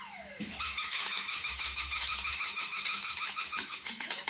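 Toy puppy giving off a downward-sliding squeal, then a fast, even run of squeaky pulses, about eight a second, lasting roughly four seconds.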